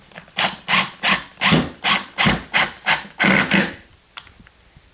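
Wood screw being driven into a pre-drilled, countersunk pilot hole in hemlock, turning in about ten short, even strokes, roughly three a second, that stop about four seconds in as the screw seats.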